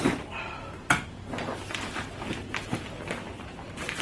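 Plastic soil bag being handled and rolled down, crinkling with a few sharp crackles and knocks. Near the end, loose potting soil falls from the bag into a plastic tub.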